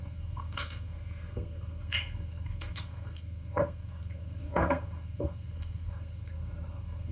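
Close-up eating sounds of fufu and egusi soup: scattered wet lip smacks and mouth clicks while chewing and licking fingers, about ten in all, the loudest nearly five seconds in, over a faint steady low hum.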